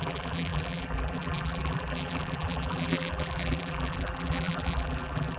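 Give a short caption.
Steady rumble of an express passenger train running at speed, wheels on rail, heard from aboard the coach.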